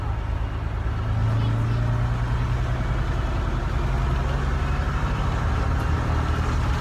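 Bristol RELL6L bus's rear-mounted Leyland six-cylinder diesel engine pulling along, heard from inside the passenger saloon as a steady low drone with a little more loudness from about half a second in.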